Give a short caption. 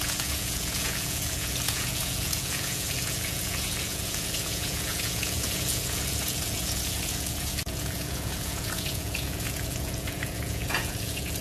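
Whole sea bass sizzling and crackling steadily as they shallow-fry in hot oil in a nonstick frying pan, with a steady low hum beneath.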